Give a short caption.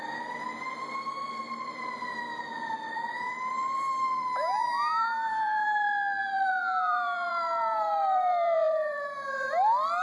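Fire engine sirens wailing, rising and falling in pitch, with two quick upward sweeps.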